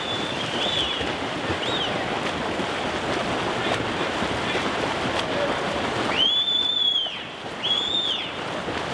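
Steady rushing and splashing of water from several swimmers churning down their lanes. Two brief high whistled tones come near the end.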